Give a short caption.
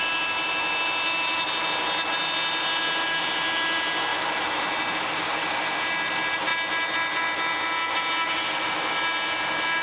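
Five-axis CNC router's spindle cutting a wooden carving: a steady machine whine with several held high tones over the rasp of the cutter.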